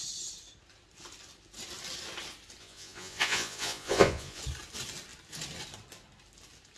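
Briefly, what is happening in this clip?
Scattered light rustling, taps and knocks of things being handled in a small room.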